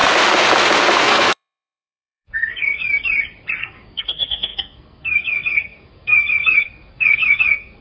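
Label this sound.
stream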